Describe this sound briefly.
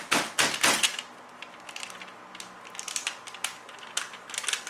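Claw hammer rapidly striking the double-folded edge of a stainless steel foil heat-treating packet on a metal-topped bench, crimping the seal near airtight.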